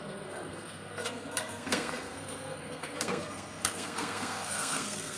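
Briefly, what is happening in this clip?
A spatula stirs marinated chicken pieces through sizzling spiced masala in a metal pot, scraping and knocking against the pot a few times.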